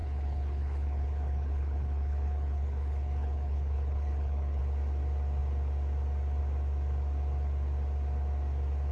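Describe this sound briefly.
Steady low hum from an Omnicharge portable power bank's AC inverter delivering about 49 watts to a running table fan, heard close up, with a faint steady whine above it.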